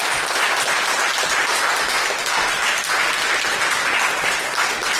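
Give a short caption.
Audience applauding.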